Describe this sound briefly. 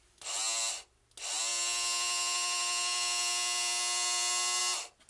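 Small electric gearmotor of a motorized Walthers bascule bridge, whining. It gives two short spin-ups that wind down again.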